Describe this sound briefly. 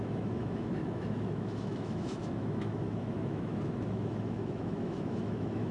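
Cabin noise inside an Airbus A330-223 on approach: the steady roar of its Pratt & Whitney PW4000 turbofans and the airflow past the fuselage, with a steady low hum beneath it and a few faint clicks.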